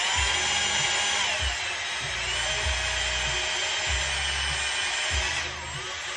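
Cordless drill boring a hole through metal on a Honda CRF110F pit bike, its motor whine dropping off and picking up again about one and a half seconds in, with another change near the end.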